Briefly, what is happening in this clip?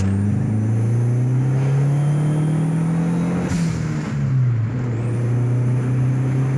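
Dodge SRT-4's turbocharged 2.4-litre four-cylinder engine heard from inside the cabin, accelerating hard with its pitch climbing and dropping at the gear changes.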